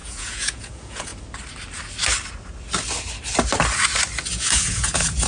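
Paper ephemera and journals being handled on a cutting mat: faint rustling and sliding of cards and pages, with two sharp ticks, the louder one near the end.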